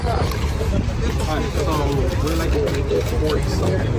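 Background voices talking over a low, steady rumble of idling vehicles.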